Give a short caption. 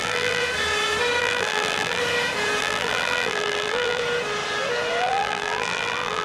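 Two-tone siren of a Scania 94D-220 fire engine sounding its hi-lo alternation.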